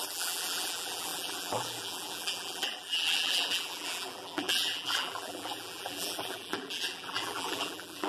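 A steel spoon stirring wet chicken masala in an aluminium pot, scraping and knocking against the pot's sides at irregular moments over a steady hiss.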